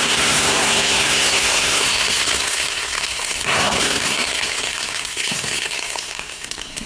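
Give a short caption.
Sugar caramelising in oil in a hot iron wok, stirred with a steel ladle that scrapes and clinks against the metal, with light crackling.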